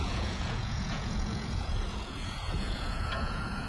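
Steady wind rush and road noise from riding a bicycle, the wind buffeting the microphone so the level keeps wavering.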